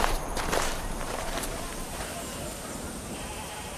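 Footsteps of several people walking on a dirt path, with faint animal bleating in the background. The sound fades steadily and is quiet by about two to three seconds in.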